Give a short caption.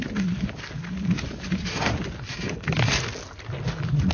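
Donkeys walking a gravel road in harness: irregular crunching hoof steps with scattered sharp clicks and low muffled thumps.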